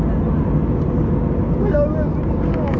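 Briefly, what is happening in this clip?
Steady cabin noise of an Airbus A320neo in flight: the even drone of its CFM LEAP-1A engines and airflow, with a steady hum running through it.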